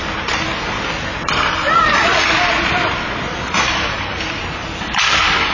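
Ice hockey skates carving and scraping across a rink, with sharp clicks of sticks and puck about one and a half seconds in, about three and a half seconds in, and near the end, where a louder skate-stop scrape follows.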